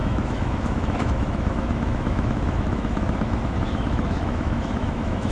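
A steady, low droning noise with no break or change in level, with a couple of faint clicks near the end.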